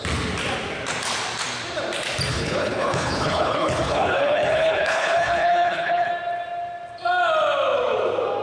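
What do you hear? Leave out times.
Basketball bouncing on a hardwood court, with short high sneaker squeaks, in a large echoing hall.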